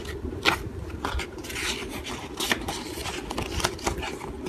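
The cover and pages of a thin paperback picture book being flipped open and handled: a string of short papery rustles and snaps.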